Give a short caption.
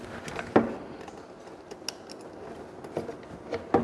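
A few sharp clicks and taps of a screwdriver and plastic circuit breakers being handled in a metal transfer switch box.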